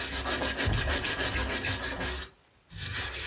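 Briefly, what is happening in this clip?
Hand wire brush with brass bristles scrubbed rapidly back and forth over a rusty hatchet head held in a bench vise, scraping off the rust. The strokes come in quick, even runs, broken by a few short pauses.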